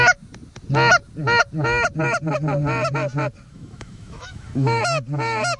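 A flock of geese honking as it flies overhead: many short, overlapping honks, pausing for about a second past the middle before starting again.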